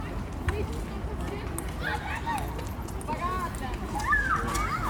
Bindermichl Tunnel, Linz, Austria - Younger kid playing, scoters, mums chatting. Nice evening atmos
Play area for younger kids. Much used in the evening on a beautiful day like this.
8 September 2020, 19:28